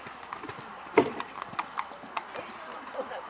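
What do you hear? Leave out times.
Hoofbeats of a cantering horse on a sand arena surface, an uneven run of dull knocks.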